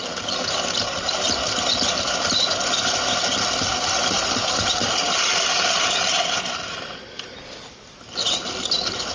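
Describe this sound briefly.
Marinov ball-bearing motor running: stainless steel ball bearings carrying a heavy current (about 139 amps) spin the steel shaft with a steady rattling whir.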